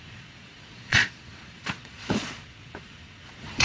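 A high five: two hands slap together once with a sharp crack about a second in. A few faint knocks and rustles follow, and another sharp slap comes just before the end.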